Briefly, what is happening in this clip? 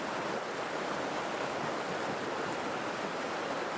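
River rapids rushing and churning over boulders: a steady roar of white water.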